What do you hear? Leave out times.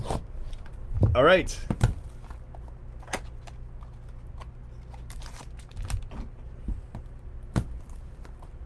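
Trading-card box and its wrapping being torn open by hand: scattered tearing and crinkling sounds with small clicks.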